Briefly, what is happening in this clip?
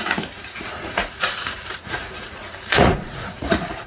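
Cardboard box being opened and handled, with rustling and a few sharp knocks.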